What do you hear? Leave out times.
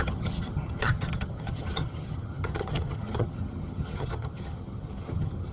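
Scattered small clicks, scrapes and rustles of plastic-sheathed electrical cable being pushed into the clamp of a round metal ceiling box.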